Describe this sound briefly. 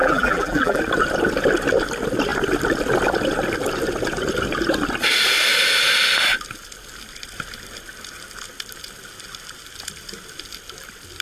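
Scuba diver breathing through a regulator underwater.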